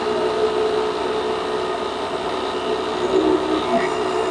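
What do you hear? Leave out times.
A faint steady hum of a few even tones.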